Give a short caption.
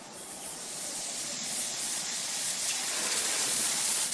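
Hot horseshoe sizzling as it is pressed against the hoof.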